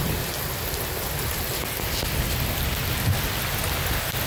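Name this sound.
thunderstorm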